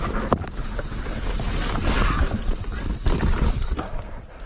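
Mountain bike rolling down a dirt forest trail: tyre noise and the bike's rattling, with sharp knocks from roots and bumps, over a deep wind rumble on the microphone.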